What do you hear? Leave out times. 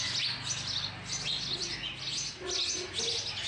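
Sparrows chirping at the nest: a dense, fast run of high chirps, likely nestlings begging while the parent feeds them.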